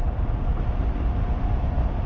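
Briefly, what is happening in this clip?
Wind blasting the microphone of a DIY 3000-watt e-bike cruising at a steady high speed, with a steady high whine from its electric motor held at one pitch.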